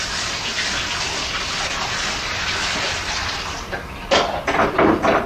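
Water running from a tap in a steady stream for about four and a half seconds, then shut off, followed by a few sharp knocks and clatters.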